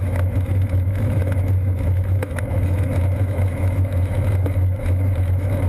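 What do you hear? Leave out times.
Steady, loud low rumble of wind and road vibration picked up by a seat-post-mounted GoPro Hero 2 as the bicycle rolls along a paved path.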